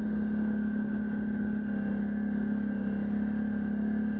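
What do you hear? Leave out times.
Can-Am Outlander ATV engine running steadily at trail speed.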